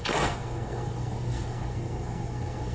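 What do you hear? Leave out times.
Handling sounds of an Apple Watch with a leather band being laid on a cardboard box and fitted to its magnetic charger.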